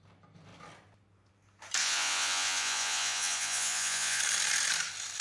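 Angle grinder with a cut-off disc cutting into a steel bar held in a vise: a loud, harsh grinding that starts suddenly about one and a half seconds in and cuts off abruptly near the end. A low steady hum lies under it throughout.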